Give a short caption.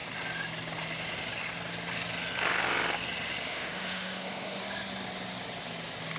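Sandpaper handled and rubbed with short scratchy crinkles.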